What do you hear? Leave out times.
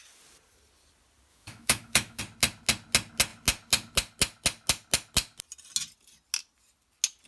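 Small hammer tapping on a folding knife's metal frame laid on a small bench anvil.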